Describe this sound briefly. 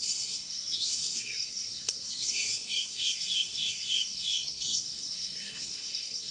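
Steady high-pitched chorus of insects shrilling.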